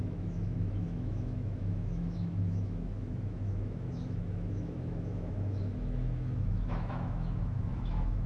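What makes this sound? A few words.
rumble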